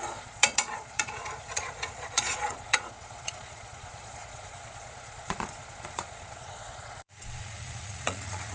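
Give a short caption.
Steel spatula scraping and clacking against a wok as pumpkin leaves are stirred, over the steady sizzle of the greens simmering uncovered to dry off their water.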